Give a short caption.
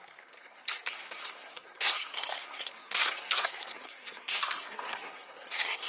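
Thin first ice, about half a centimetre thick, cracking and crunching as an inflatable kayak's bow and paddle break through it, with water sloshing.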